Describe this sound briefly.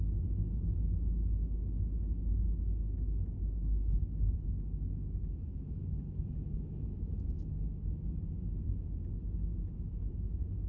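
Car driving along a wet road, heard from inside the cabin: a steady low rumble of engine and tyres on wet tarmac, with a faint hiss.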